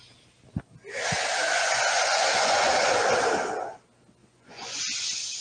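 A man breathing deeply: one long breath of about three seconds, then a shorter, softer breath near the end.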